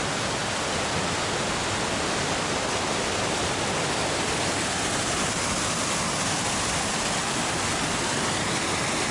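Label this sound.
waterfall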